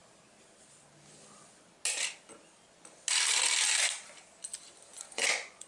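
A plastic dragonfly wand toy rattling and scraping against a wooden cat-tree shelf as a cat paws at it. There are three bursts of rattling; the second is the loudest and lasts almost a second, with small clicks between them.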